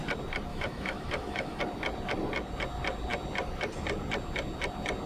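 Fast, even ticking, about four ticks a second, steady throughout.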